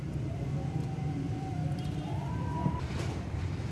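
Steady low rumble of road traffic, with a faint engine tone slowly rising in pitch through the first three seconds. A few sharp metallic clicks of a wrench on suspension bolts come around two and three seconds in.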